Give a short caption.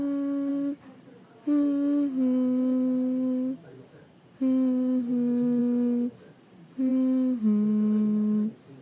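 A person humming a slow, soft lullaby tune in short phrases of two or three long held notes, with brief pauses between phrases.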